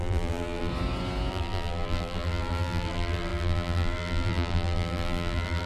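Two-seater MotoGP racing motorcycle under full throttle with heavy wind rush, its engine note climbing steadily through a gear, shifting up about three and a half seconds in and again near the end.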